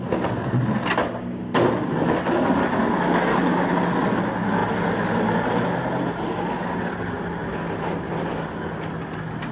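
Two sharp clacks of a skateboard, then a steady rolling rumble of skateboard wheels on rough street asphalt starting about two seconds in, with a low steady hum underneath.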